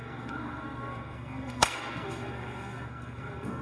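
A single sharp crack of a wooden baseball bat hitting a tossed ball, about two seconds in.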